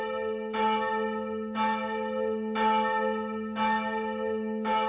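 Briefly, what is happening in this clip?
Church bell ringing. It starts suddenly out of near silence.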